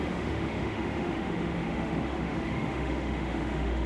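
Case 580 backhoe loader's engine running steadily at travelling speed, heard from inside the cab, with the low rumble getting heavier about three seconds in.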